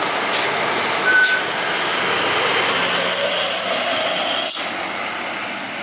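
Loaded cargo truck climbing a steep hairpin bend and passing close by, its engine running under load with a steady rushing noise that swells as it goes past and eases off near the end. A brief high tone sounds about a second in.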